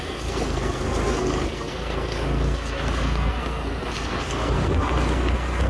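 Motor scooter riding along a dirt trail: the engine running under heavy low rumble and noise that rises and falls unevenly.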